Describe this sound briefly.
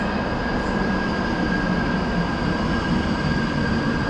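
Train running on the rails with a steady rumble and high, steady squealing tones over it, typical of wheels squealing on the track.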